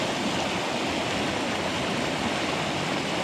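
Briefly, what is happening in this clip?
Creek water rushing over rocks in a small riffle, a steady wash heard close from the bank.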